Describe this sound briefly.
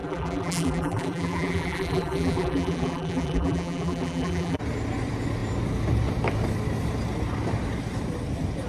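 Modern low-floor tram pulling into a stop and standing with its doors open: a steady low rumble.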